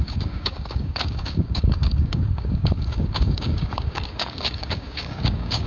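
Hurried footsteps crunching on railway track ballast, an irregular run of gravel crunches several a second with low thuds underneath.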